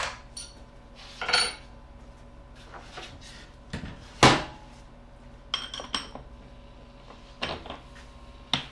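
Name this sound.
drill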